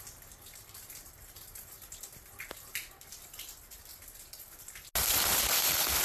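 Meltwater dripping from icicles under a sandstone overhang, with scattered faint drips. About five seconds in, it cuts to much louder crunching of dry fallen leaves underfoot.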